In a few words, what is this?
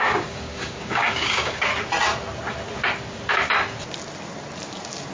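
tongs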